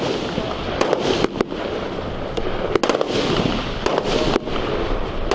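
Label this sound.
firework cake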